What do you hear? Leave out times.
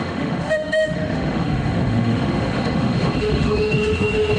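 Electric tramcar running on rails.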